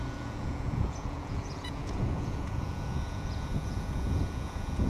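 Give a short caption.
Rumble and wind noise from a camera riding on a radio-controlled car running over rough asphalt.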